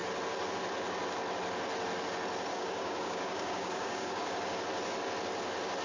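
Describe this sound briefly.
A moving train heard from aboard: a steady, unbroken rumble of wheels on the rails with a constant hum of several held tones.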